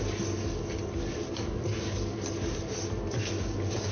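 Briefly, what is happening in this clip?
A hand squishing and working a sticky bread dough of flour, butter, egg and milk in a stainless steel bowl, with a few sharp knocks against the bowl.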